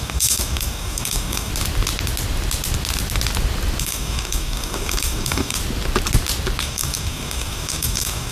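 Wood campfire crackling, with irregular sharp pops and snaps scattered throughout, the loudest about half a second in.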